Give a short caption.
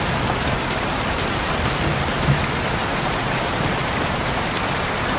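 Steady rain, an even hiss of drops.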